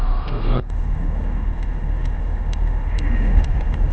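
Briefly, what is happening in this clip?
Steady low road and engine rumble of a moving car, heard from inside the cabin.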